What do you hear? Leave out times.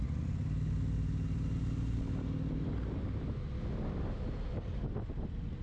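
A motorcycle being ridden through city traffic, its engine running steadily, with road and wind noise over it.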